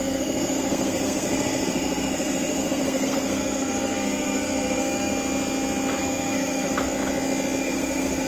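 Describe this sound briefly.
Common-rail diesel injector test bench running with an injector mounted for a full-load delivery test: a loud, steady machine hum with a strong low tone from the bench's motor-driven pump, with a few faint clicks.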